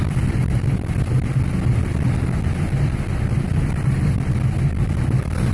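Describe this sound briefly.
Car driving at a steady speed, heard from inside the cabin: a continuous low rumble of engine and tyres on the road.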